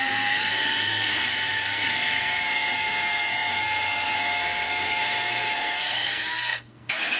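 Cordless drill spinning a countersink bit into a wooden 2x4 in one steady run of about seven seconds, its pitch settling just after it starts. It stops briefly near the end, then starts again with the pitch wavering as the bit bites into the wood.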